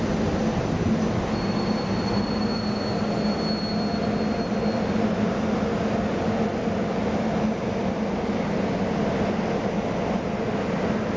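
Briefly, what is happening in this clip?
SEPTA Silverliner IV electric railcars standing at a station platform, their onboard equipment running with a steady rushing noise and a low hum.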